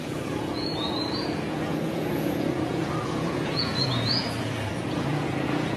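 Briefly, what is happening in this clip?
Wild birds chirping in short, high, upward-flicking notes.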